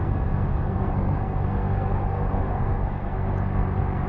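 Tiger 120 cc motorcycle engine running at a steady, moderate speed while being ridden, a continuous low rumble with a faint steady whine above it.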